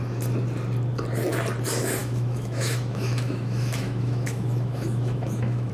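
Close-up mouth sounds of chewing a Popeyes spicy fried chicken sandwich: several sharp crunches and smacks between about one and a half and three seconds in, then softer chewing, over a steady low hum.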